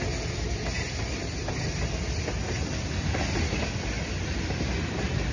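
Freight train hauled by electric locomotives, with tank wagons, passing at close range: a steady loud rumble of wheels on rails with occasional clacks at the rail joints.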